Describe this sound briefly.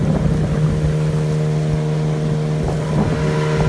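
Motorboat engine running at a steady pitch under way, with wind on the microphone.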